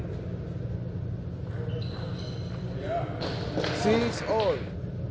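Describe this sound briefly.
Table tennis ball ticking off bats and the table in a rally.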